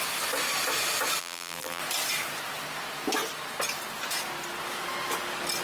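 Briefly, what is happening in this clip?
Cleaver chopping roast meat on a wooden chopping block.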